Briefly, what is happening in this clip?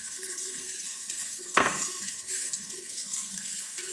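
A fork scrapes and taps on a plate while peeling the skin off grilled eggplant.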